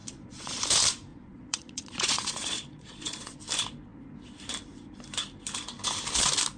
Tape Measure Sounds
spring, Measure, flick, Tape, metalic, crash, smack